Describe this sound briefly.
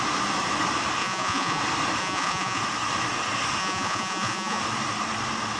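Steady rush of wind and road noise from riding a KTM Super Duke GT motorcycle at speed, with little of the engine coming through.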